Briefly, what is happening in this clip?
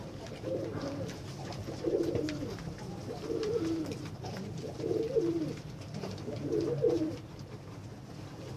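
Domestic pigeons cooing.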